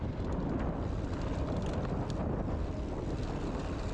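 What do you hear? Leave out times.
Mountain bike riding fast down dirt singletrack: wind rushing over the microphone and tyres rolling on the trail, with frequent small rattles and knocks from the bike over bumps.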